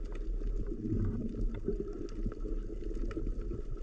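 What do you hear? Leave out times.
Underwater ambience picked up by an action camera in its waterproof housing.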